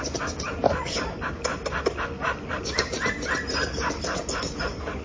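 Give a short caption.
Young red-nose pit bull puppy panting close to the microphone.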